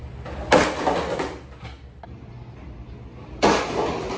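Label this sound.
crash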